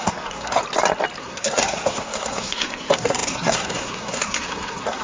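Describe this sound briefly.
Water bailed out of a small muddy rock pool with a metal bowl: repeated scoops and pours, splashing and trickling at irregular intervals.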